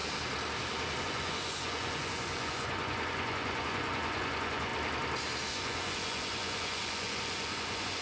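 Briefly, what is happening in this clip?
Belt grinder running steadily with a knife workpiece held against its abrasive belt.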